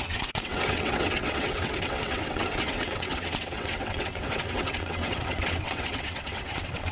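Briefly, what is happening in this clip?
Hit-and-miss gas engine running a belt-driven corn grinder: a steady low rumble under a dense, rapid clatter of knocks.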